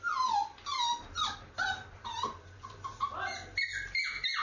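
A puppy whimpering over and over in short, falling cries, two or three a second, turning higher-pitched near the end.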